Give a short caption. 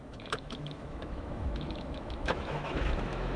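Volkswagen Scirocco's car door shutting with a sharp thud.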